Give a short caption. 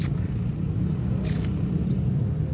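Steady low outdoor rumble.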